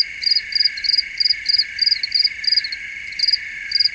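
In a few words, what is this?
cricket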